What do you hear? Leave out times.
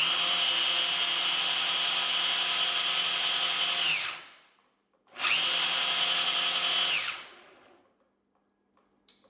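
A 775 DC motor driving a 3D-printed planetary gearbox and flexible-impeller water pump: a steady high whine over gear whir, switched on and off several times. Each start has a short rise in pitch.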